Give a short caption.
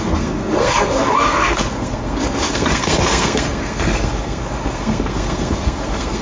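The zipper of a clear plastic comforter bag being pulled open in several short rasping strokes, with plastic and fabric rustling as the comforter is lifted out.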